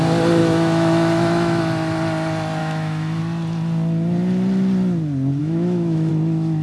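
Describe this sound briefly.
Can-Am Maverick X3 XMR side-by-side engine running hard at steady high revs while it drives on the lake ice.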